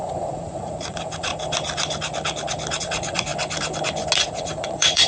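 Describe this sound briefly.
Pressed powder being scraped in a plastic compact with a small tool.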